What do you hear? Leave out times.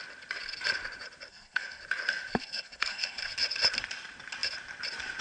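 Footsteps and gear rattle of a paintball player walking down wooden steps and across grass, with a few sharp knocks. A steady high-pitched tone runs underneath.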